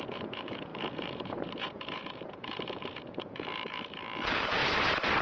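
Easy Star 2 foam RC plane skidding across grass on landing, heard through its onboard camera: a rough, crackly rustling and scraping that turns much louder for the last second or so.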